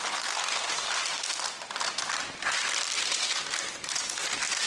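A sheet of baking paper being folded in half and pressed flat by hand, crinkling and crackling in an uneven run of rustles.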